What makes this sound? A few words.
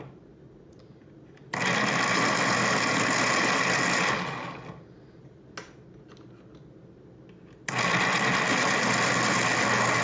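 pencil sharpener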